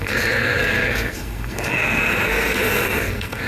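A person breathing close to the microphone: three soft, hissy breaths, each lasting about a second.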